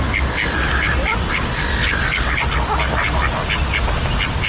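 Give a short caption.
White domestic ducks quacking, over a steady run of short, sharp chirps from small birds and a low, steady rumble.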